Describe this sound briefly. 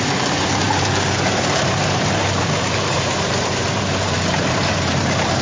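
Kubota rice combine harvester's diesel engine and threshing machinery running steadily under load as it cuts rice and crawls through deep mud, a low engine hum swelling and easing slightly over a constant mechanical noise.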